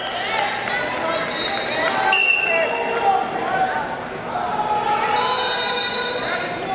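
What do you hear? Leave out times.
Busy wrestling-tournament hall: indistinct voices and many short squeaks of wrestling shoes on the mats echo in a large room. A few short, high, steady whistle tones sound from time to time.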